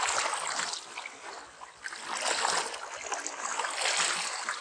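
Sea water washing over shallow reef rocks, surging and draining back in waves every second or two.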